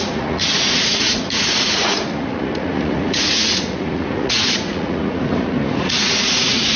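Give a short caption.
Compressed-air paint spray gun spraying paint onto truck body parts: a loud steady hiss in long passes, broken again and again by short pauses between passes.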